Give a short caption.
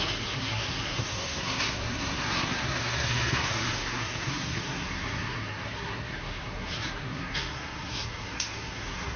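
Steady low rumble and hiss of background noise.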